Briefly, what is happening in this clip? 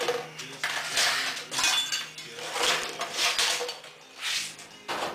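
Irregular metal-on-metal knocks and clanks on the sheet steel of a 1963 Chevy C10's door pillar and kick panel as it is worked by hand, about ten strikes, a few ringing briefly.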